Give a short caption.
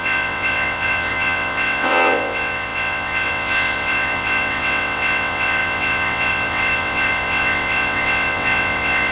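Level-crossing bell ringing steadily in a fast, even repeat while a West Coast Express commuter train's diesel locomotive approaches with a low rumble.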